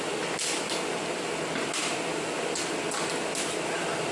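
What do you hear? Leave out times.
Eating and drinking noises at a table: a handful of sharp clicks and crackles over a steady low hum.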